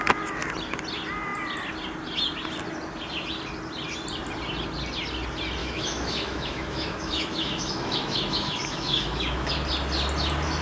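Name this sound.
birds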